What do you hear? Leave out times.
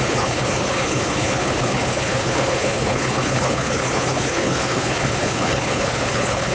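Wärtsilä 6L20 six-cylinder in-line medium-speed marine diesel, a ship's auxiliary generator engine, running steadily after start-up. It makes a loud, even drone with a fast regular beat.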